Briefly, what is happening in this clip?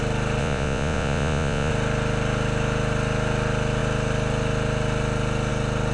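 Small gasoline engine of a hydraulic log splitter running steadily, its note dipping briefly a few times as the ram is loaded pushing logs through the wedge.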